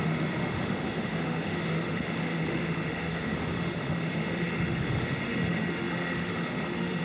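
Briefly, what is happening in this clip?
A long train of empty two-deck car-carrier freight wagons rolling steadily past on the track. The wheels on the rails make a continuous, even noise that holds at the same level throughout.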